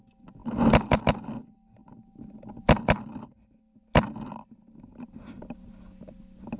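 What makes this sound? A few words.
paintball marker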